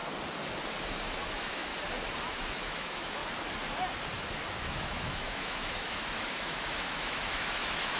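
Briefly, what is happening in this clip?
Waterfall pouring over stepped rock ledges: a steady rush of water.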